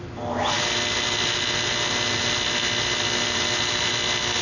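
Sorby flat sanding-belt sharpener switched on about half a second in, its motor and 180-grit abrasive belt coming up to speed, then running steadily with an even whine.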